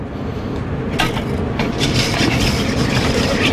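A scoop clinking once against a stainless steel mixing bowl as flour goes in, then a wire whisk beating pancake batter against the steel, scraping and tapping the sides.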